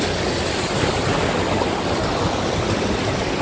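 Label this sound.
ocean waves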